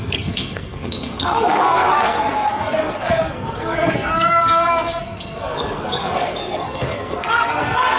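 Basketball game in a gym: a ball bouncing on the hardwood floor as it is dribbled, with sneakers squeaking and indistinct voices calling out across the hall.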